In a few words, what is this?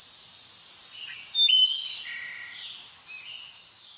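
birds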